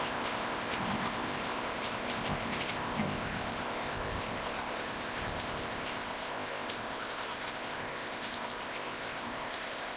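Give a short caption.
Steady rain falling, with scattered individual drops.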